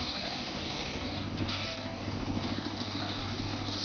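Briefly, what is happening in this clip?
Homemade engine-driven circular sawmill running and ripping through a mahogany log. A steady engine hum under the hiss of the blade in the wood.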